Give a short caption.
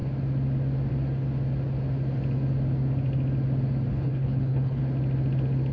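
Steady low drone of a car driving along, heard from inside the cabin: engine and road noise at a steady cruise.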